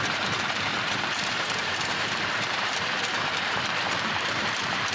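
Crowd applauding an award winner, a loud and steady mass of clapping in a large ice rink.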